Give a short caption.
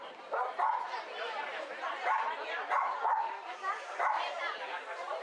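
A small dog barking and yipping again and again while it runs an agility course, with a person's short called commands mixed in.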